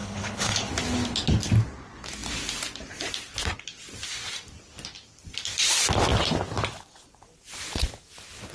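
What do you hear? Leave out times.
Handling noise from a plastic tripod dolly and its caster wheels as they are fitted by hand: irregular knocks and clicks.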